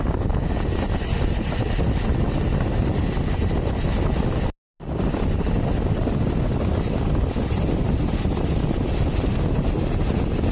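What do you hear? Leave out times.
Loud, steady wind buffeting on the microphone of a camera moving along a road on a vehicle.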